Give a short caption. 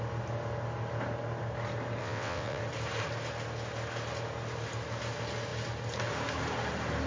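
Heavy work engine idling steadily with an even low drone.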